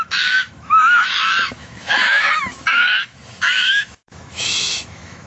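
A child shrieking in a rapid series of short, high-pitched squeals that bend up and down in pitch, followed by a breathy hiss about four and a half seconds in.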